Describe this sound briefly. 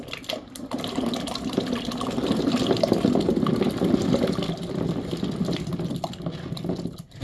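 A hand swishing in salt water in a plastic bucket.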